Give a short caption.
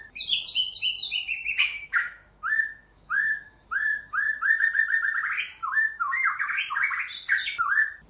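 White-rumped shama singing.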